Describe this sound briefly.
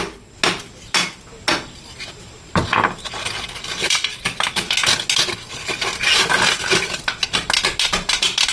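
Long steel bar jabbed again and again down into a catalytic converter shell, gutting it by breaking out the honeycomb core.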